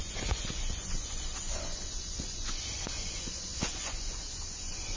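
Hot mustard oil with fenugreek seeds in it sizzling quietly in a pan, a steady soft hiss with a few sharp pops spaced through it.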